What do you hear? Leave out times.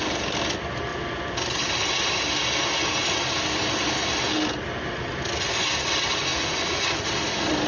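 Wood lathe spinning a black walnut vase blank while a turning tool cuts a cove into its base, with the hiss and scrape of shavings coming off.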